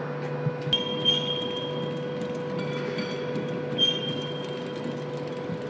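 Forge-shop machinery: a steady hum with scattered metallic clicks and knocks, and two brief high metal squeals, the first about half a second in and the second about three and a half seconds in, as hot steel shell forgings are worked in a press.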